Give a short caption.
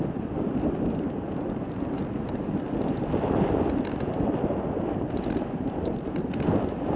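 Wind buffeting the microphone of a camera riding on a flying RC aircraft: a rushing noise, mostly low in pitch, that swells and fades unevenly.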